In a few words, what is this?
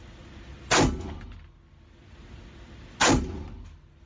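rifle gunshot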